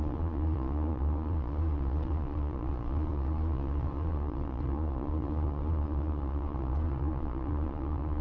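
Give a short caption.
Steady road noise inside a car cruising at highway speed: an even, low rumble of tyres and engine.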